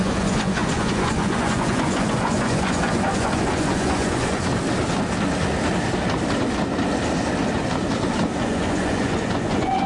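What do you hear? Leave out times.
GWR Manor-class 4-6-0 steam locomotive 7820 Dinmore Manor running past with its train, the wheels clattering over the rail joints.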